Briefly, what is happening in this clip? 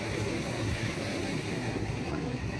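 Doosan crawler excavator's diesel engine running steadily and loudly as the boom raises its hydraulic breaker.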